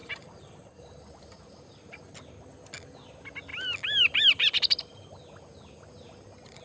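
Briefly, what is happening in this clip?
A caged kaso-kaso (chestnut-capped babbler) singing.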